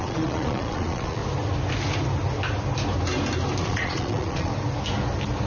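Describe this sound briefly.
Hot oil sizzling around lentil vadai (fritters) deep-frying in a pan, with many small sharp crackles and pops scattered throughout.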